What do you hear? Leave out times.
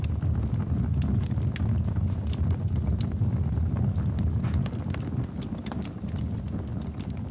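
Wood fire in a fireplace crackling, with many irregular sharp pops and snaps over a low steady rumble of the burning logs.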